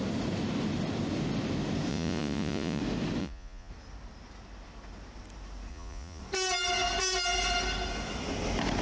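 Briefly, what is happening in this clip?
Trains running past on the rails.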